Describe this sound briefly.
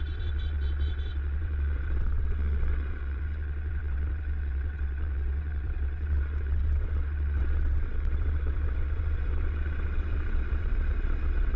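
Yamaha FZ-07 parallel-twin motorcycle riding on wet, flooded streets.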